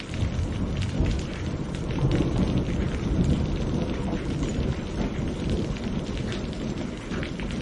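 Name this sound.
thunderstorm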